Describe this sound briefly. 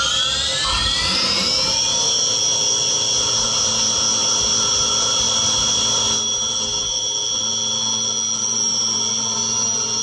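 Mini vertical machining centre's spindle spinning up.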